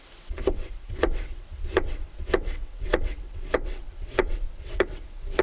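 A kitchen knife slicing a cucumber on a cutting board: steady chopping, about ten even strokes, each with a thud as the blade hits the board. It starts about half a second in.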